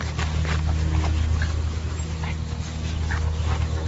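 Young puppies playing, giving a few short, high yips, over a steady low hum.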